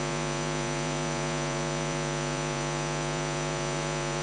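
Steady electrical mains hum with a buzzy stack of overtones and a faint hiss, unchanging throughout.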